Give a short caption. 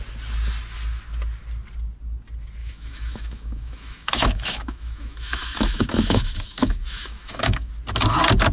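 Repeated sharp clicks of dashboard and console switches and buttons being pressed in an Audi A4 B6's cabin, with a low steady hum underneath.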